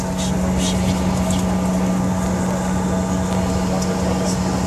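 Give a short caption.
Airliner engines heard from inside the passenger cabin: a steady, even hum with a strong low drone as the plane lines up on the runway for takeoff.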